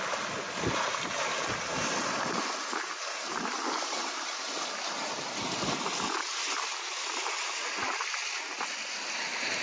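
Small lake waves splashing and slapping against a stone pier and its steps, with gusty wind buffeting the microphone in uneven low rumbles.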